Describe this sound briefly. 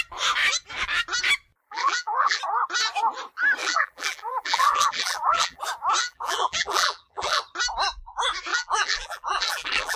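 Black-crowned night heron calls played back.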